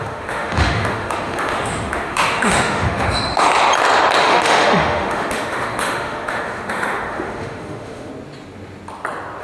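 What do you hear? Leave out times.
Table tennis ball being struck back and forth in a doubles rally: sharp clicks of the ball off the paddles and the table, in rapid alternation, with pauses between points.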